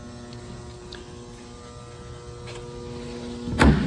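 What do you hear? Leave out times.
A steady electrical hum.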